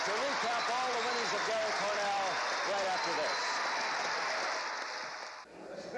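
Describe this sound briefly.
Studio audience applauding, with excited shouts and cheers over the clapping.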